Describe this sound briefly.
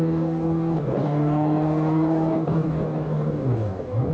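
Suzuki Hayabusa inline-four motorcycle engine in an MK Indy sports car, heard from on board while driving. A steady engine note dips in pitch and climbs back a few times as the revs change.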